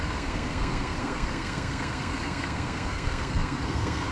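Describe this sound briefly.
Steady outdoor background noise, with low rumbles of wind on the microphone now and then and a few short knocks from handling the spinning rod and reel.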